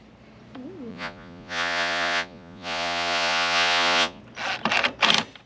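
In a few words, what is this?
impact wrench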